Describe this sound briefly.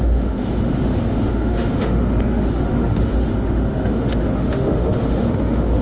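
Regional train running, heard from just behind the driver's cab: a steady low rumble of engine and wheels on rail.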